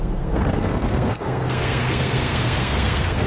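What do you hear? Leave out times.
A propeller jump plane's engine runs steadily with wind rushing past the open door. Later, in freefall, the sound becomes a dense, steady roar of wind on the microphone.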